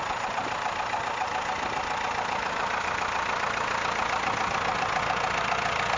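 David Brown 1412's turbocharged four-cylinder diesel engine idling steadily.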